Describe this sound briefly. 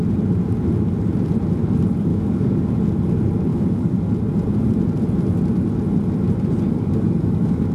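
Cabin noise inside a Boeing 737-800 climbing after takeoff: the CFM56 engines and the airflow make a steady low rumble with a faint hum above it, heard from a rear window seat.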